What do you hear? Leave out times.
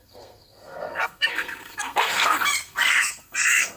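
A mother dog and her puppies eating together from one bowl, with faint chewing and lapping throughout.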